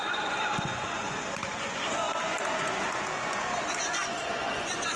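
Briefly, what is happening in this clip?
Players' shouts and calls on the pitch of an empty football stadium.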